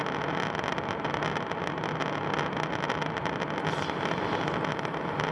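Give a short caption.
Steady, loud drone of airflow and jet engines inside a KC-135 Stratotanker's boom operator station, a noise bed with a low hum and a few steady higher tones.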